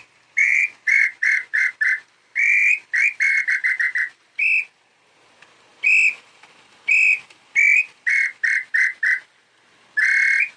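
A wooden throat-type tinamou call (pio garganta for the nambu pé roxo) blown by mouth. It whistles in repeated phrases: one or two longer, higher notes followed by a quick run of four or five shorter notes, with pauses between the phrases, about four times over.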